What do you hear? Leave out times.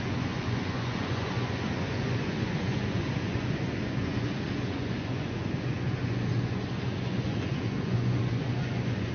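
Long freight train of empty wagons rolling past on the rails, a steady, continuous noise of the wheels and wagons.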